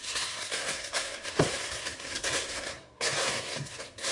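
Aluminium foil crinkling and crackling as it is pulled over and crimped around the rim of a metal mixing bowl, with a short pause about three seconds in.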